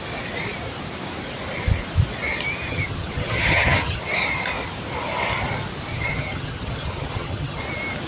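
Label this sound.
insect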